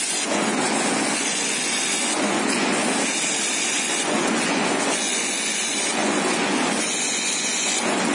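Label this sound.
bag making machine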